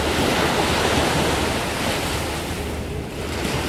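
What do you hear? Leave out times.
Atlantic surf breaking on a sand-and-pebble beach.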